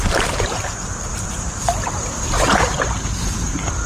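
A small smallmouth bass splashing at the water's surface as it is reeled in on light tackle, in two splashy bursts about two and a half seconds apart, over the steady rush of a creek.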